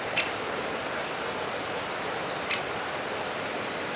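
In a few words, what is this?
birds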